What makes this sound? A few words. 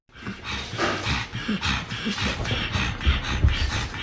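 dog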